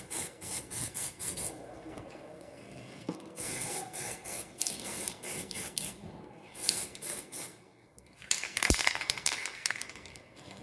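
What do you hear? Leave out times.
Aerosol spray-paint can hissing in many short, quick bursts.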